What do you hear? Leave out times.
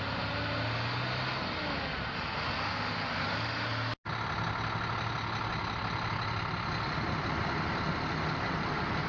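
International DT466 7.6-litre inline-six turbo diesel in a 2006 International 4400 truck, idling steadily.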